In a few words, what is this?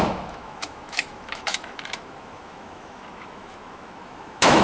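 rifle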